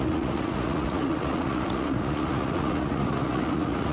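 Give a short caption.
Mountain bike descending fast on a concrete road: tyres rolling on the concrete and wind on the microphone give a loud steady noise with a low hum, and now and then small ticks and rattles.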